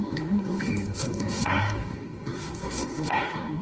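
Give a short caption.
Chef's knife cutting the tough skin off a celeriac on a wooden cutting board.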